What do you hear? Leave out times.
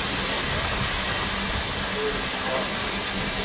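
Narrow-gauge train rolling past close by with a loud, steady hiss and rumble. After a sudden cut, a steam locomotive working up a grade toward the listener, its exhaust beats growing steadily louder as it nears.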